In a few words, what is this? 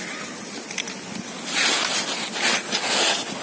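hand trowel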